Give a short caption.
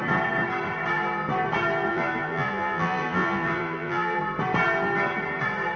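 Several large bronze church bells rung by hand and swung right over in their frame, heard close up from inside the belfry. Their strokes overlap in a dense, continuous peal of many ringing tones.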